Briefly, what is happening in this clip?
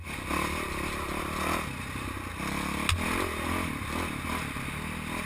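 Dirt bike engine running on a forest singletrack, its pitch rising and falling as the throttle is worked, with the clatter and scrape of the bike over rough ground.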